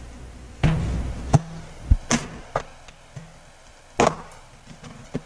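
A few sharp clicks and taps, the loudest about two and four seconds in, as a laptop's bottom cover is pried loose from its clips; otherwise near silence.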